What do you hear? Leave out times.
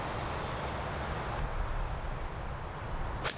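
A golf club striking a ball on a pitch shot.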